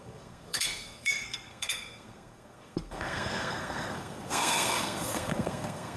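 Three short, ringing clinks, about half a second apart. Then a steady room hiss begins suddenly, with a brief rushing noise and a few soft clicks near the end.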